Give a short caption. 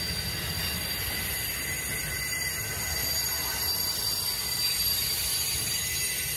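Loaded autorack freight cars rolling past, their wheels squealing on the rails in several steady high tones over a low rumble.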